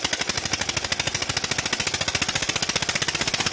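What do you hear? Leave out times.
Stationary diesel engine driving a sugarcane crusher through a belt and flywheel.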